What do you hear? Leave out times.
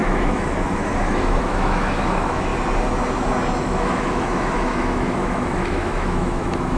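Steady low running rumble inside a Disney Skyliner gondola cabin travelling along its cable.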